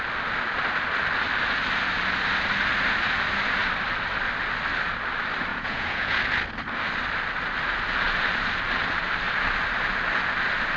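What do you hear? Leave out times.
Steady rush of wind over a bike-mounted action camera's microphone, mixed with bicycle tyre noise on asphalt, during a fast downhill ride.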